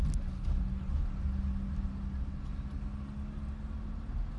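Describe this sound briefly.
Engine of a slowly driving vehicle running steadily.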